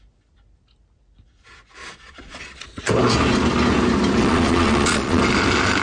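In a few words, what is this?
drill press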